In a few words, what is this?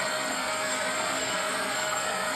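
vacuum cleaner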